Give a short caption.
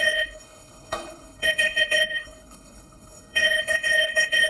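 Morserino-32 Morse trainer's speaker sending a steady Morse tone at about 15 words per minute: three V's (di-di-di-dah).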